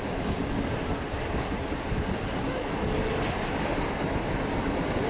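Train running along the track, heard through an open carriage window: a steady rumble and rattle of wheels on rails. A few faint short whining squeals come in around the middle and near the end.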